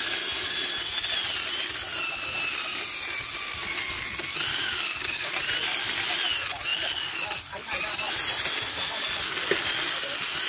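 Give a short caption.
Small corded electric rotary tool with a thin disc attachment running at high speed against carved wood. It makes a continuous high whine over a gritty hiss, and the pitch dips and rises again and again as the disc bites into the surface and is eased off.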